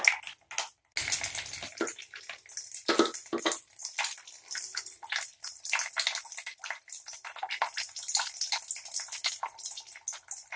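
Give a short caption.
A thin stream of water trickles and drips from an open copper supply-pipe stub, with brief lulls along the way. This is leftover water draining from the supply line after the house water has been shut off.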